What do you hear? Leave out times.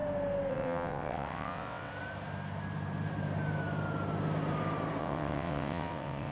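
Star 266 fire engine on an emergency run.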